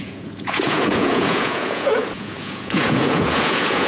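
Two people jumping into a swimming pool one after the other: a big splash just under a second in, water churning, then a second splash about two seconds later.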